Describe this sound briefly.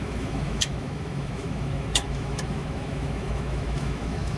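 Steady low machine hum, with scattered sharp metallic clicks from a tubing cutter worked back and forth part-way round a copper refrigerant line.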